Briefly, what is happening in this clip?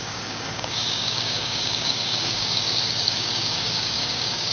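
Okra and karela (bitter melon) frying in hot oil in a wok.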